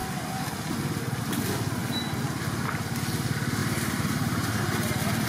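A small engine running steadily in the background, a low even rumble, with a couple of faint clicks.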